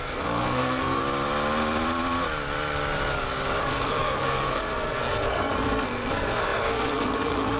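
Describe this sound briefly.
Trail motorcycle engines running steadily.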